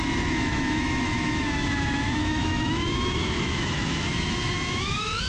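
FPV drone's electric motors and propellers whining steadily, picked up by the onboard GoPro with a rush of wind noise. About five seconds in, the pitch climbs sharply as the throttle is raised, then dips briefly.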